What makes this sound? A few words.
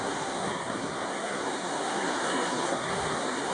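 river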